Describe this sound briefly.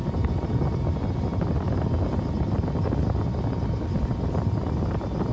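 A Stamas 31 Express powerboat under way on twin Tohatsu 250 outboards: a loud, steady rush of wind buffeting the microphone over the low noise of the boat running.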